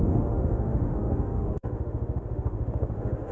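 TVS Raider 125's single-cylinder engine running on the move, heard from on the motorcycle with a steady low wind rumble on the microphone. The sound drops out for an instant about one and a half seconds in.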